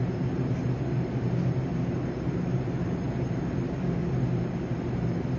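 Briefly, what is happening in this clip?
Steady hum of a stationary electric multiple unit's onboard equipment, an even pitched drone over a low rumble as the train stands at the platform.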